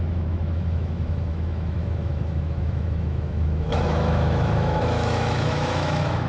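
Jeep Grand Cherokee Trackhawk's supercharged V8 through an open Gthaus valved cat-back exhaust, heard from inside the cabin: a steady low drone while cruising. About three and a half seconds in, the engine is opened up and the exhaust suddenly grows much louder and brighter for two or three seconds, then eases off just before the end.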